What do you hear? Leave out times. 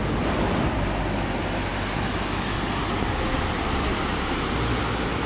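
Steady rush of breaking surf and wind on an open beach, even and unbroken.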